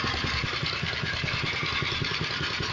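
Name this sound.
tractor engine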